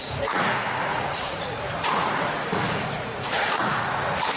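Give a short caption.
Squash rally: the ball cracking off racquets and the front wall in quick irregular succession.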